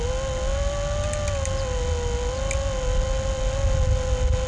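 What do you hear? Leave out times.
Brushless motors and propellers of an iFlight Nazgul5 HD 5-inch FPV quadcopter whining in a steady cruising tone that wavers slightly in pitch.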